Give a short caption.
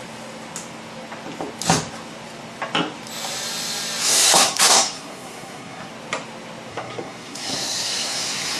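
Cordless drill/driver driving screws through wooden hold-down clamps into a CNC router's spoil board.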